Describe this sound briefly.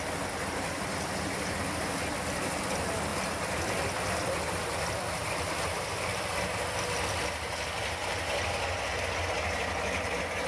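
Engines of classic cars and hot rods running at low speed as they roll past one after another, a steady low exhaust rumble with no hard revving.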